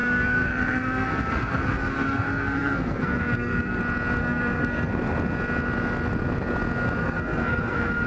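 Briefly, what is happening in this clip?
Kawasaki Z1000 inline-four running through a straight-pipe exhaust with no muffler, under way at highway speed, with wind noise on the microphone.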